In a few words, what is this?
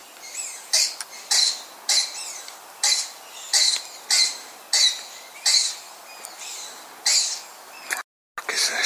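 footsteps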